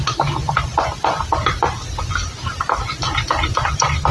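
A spoon clicking and tapping against a ceramic bowl while stirring thick powdered-sugar glaze, an irregular run of light clicks several times a second.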